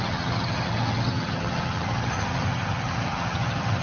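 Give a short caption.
Old tractor engine running steadily while pulling a mower deck through tall grass.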